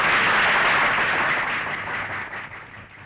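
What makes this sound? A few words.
applause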